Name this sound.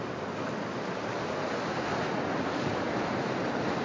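river rapids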